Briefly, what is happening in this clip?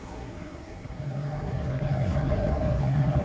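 Diesel work locomotive engine running steadily as it moves a subway train slowly past.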